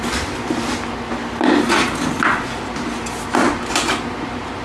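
Inline skate frame and its large wheels being handled and fitted, giving a handful of sharp clacks and knocks of hard parts against each other. The two loudest come about one and three seconds in.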